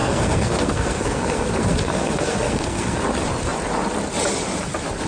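Mongoose Tyax mountain bike riding over a rutted dirt track: a steady rumble of tyres on the ground with frequent sharp clicks and rattles from the bike as it bumps along.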